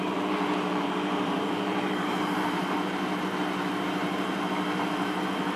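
Washing machine running with a steady hum of several held tones and an even hiss.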